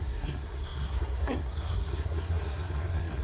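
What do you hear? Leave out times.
Outdoor background with a steady high-pitched tone and a low rumble, repeated faint short chirps, and a few scattered clicks and rustles from hands smoothing masking tape onto a car fender.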